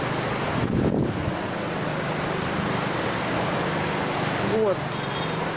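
Heavy tropical downpour, a steady dense hiss of rain. About half a second in, a brief louder sound rises over it.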